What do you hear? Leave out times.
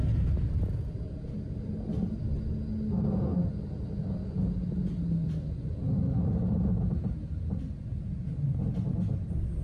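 Electric tram running on street rails, heard from inside the car.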